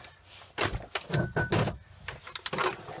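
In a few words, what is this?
metal handling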